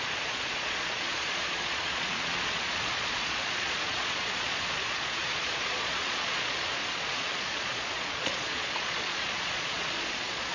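Steady, even hiss with no distinct sound in it, and a short click about eight and a half seconds in.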